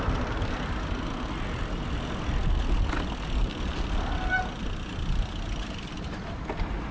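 Steady wind rumble on the microphone with rolling noise while riding an e-bike.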